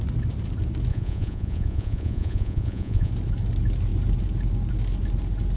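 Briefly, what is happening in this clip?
Steady road and tyre noise of a car driving on a wet highway, heard from inside the cabin, with rain hitting the windshield.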